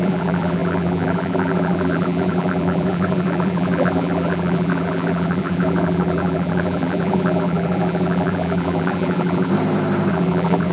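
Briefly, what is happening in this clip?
Fishing boat's engine running steadily, a low even hum with no change in pitch.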